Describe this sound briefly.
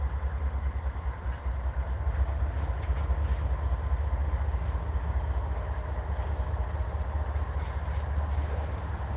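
CSX GE Evolution-series diesel-electric locomotives running light at low speed: a loud, steady low engine rumble. Occasional sharp clicks and a few brief high squeals come through over it.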